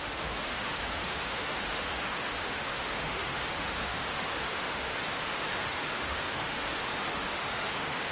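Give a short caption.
Heavy rain falling steadily as a dense, even hiss.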